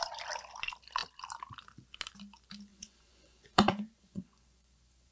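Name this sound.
pouring liquid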